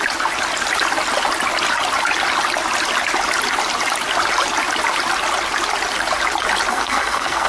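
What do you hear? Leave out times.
Running water flowing steadily, at a low level.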